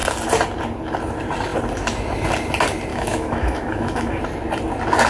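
Fingers picking at the cardboard flap of a cracker box, with a couple of light clicks over a low steady background.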